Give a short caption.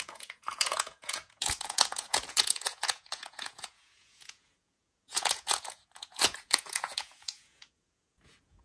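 Toy packaging torn open and crinkled by hand.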